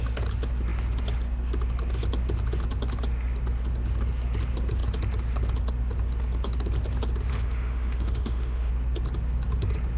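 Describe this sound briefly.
Rapid, irregular light clicks and taps over a steady low electrical hum.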